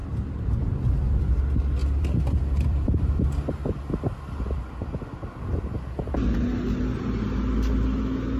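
Road noise from a moving car: a loud, low rumble with a run of wind gusts buffeting the microphone in the middle. After a cut about two-thirds of the way in, a steadier traffic hum with a held engine drone.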